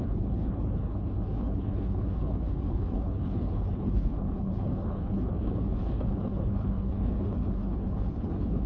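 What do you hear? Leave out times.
Steady road noise of a car cruising at highway speed, around 120 km/h: tyre and wind roar with a low engine drone, unbroken throughout.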